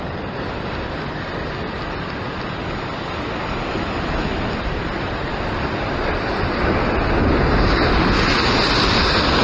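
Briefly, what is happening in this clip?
Surf washing against a rock ledge, with wind buffeting the microphone.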